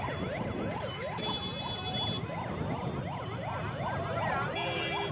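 Several emergency-vehicle sirens sound at once in quick rising-and-falling sweeps over busy road traffic. Vehicle horns honk briefly about one and a half seconds in and again near the end.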